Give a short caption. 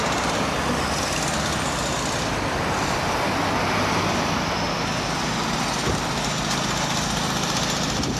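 Steady road traffic: cars, vans and trucks driving past on a wide multi-lane city street, with a continuous hum of engines and tyres.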